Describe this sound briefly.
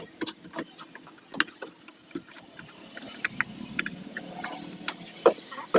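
Scattered light clicks and knocks as a car door's trim panel and the wiring inside the door are handled.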